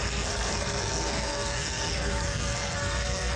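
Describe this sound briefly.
Electric dog-grooming clippers running steadily while trimming the fur on a dog's ear.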